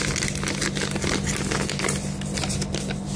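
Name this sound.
food bag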